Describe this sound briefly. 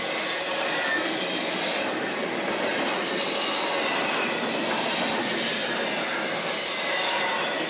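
Norfolk Southern double-stack intermodal train rolling past close by: a steady, loud rumble and rattle of steel wheels on rail, with brief high wheel squeals throughout.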